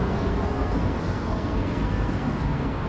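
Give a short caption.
Road traffic noise in a city street.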